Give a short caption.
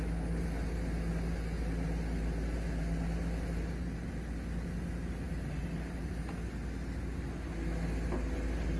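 Dump truck engine running steadily while the tipper bed is raised to dump its load of sand. Sand is pouring out over the tailgate.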